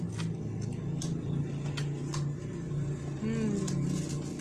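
Playing cards being handled and laid down on a tabletop: several short, light clicks and taps over a steady low hum.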